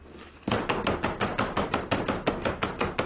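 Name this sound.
mold bumping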